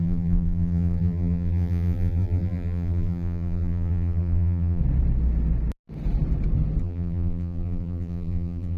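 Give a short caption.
Car driving along city streets, heard from inside the cabin: steady low engine and road noise.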